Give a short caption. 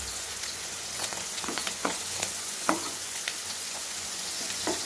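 Chopped onions, green chillies and curry leaves sizzling in hot oil in a non-stick pan, with a steel ladle scraping and clicking against the pan as they are stirred.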